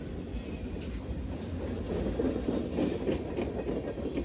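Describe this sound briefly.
Freight cars of a CSX manifest train rolling past on the track.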